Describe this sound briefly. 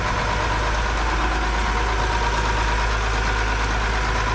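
A 44-foot Sea Ray cruiser's inboard engines idling steadily at the dock, heard from on board, ready for departure.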